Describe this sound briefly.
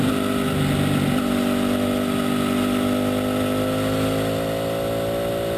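Ducati 848's L-twin engine at racing speed.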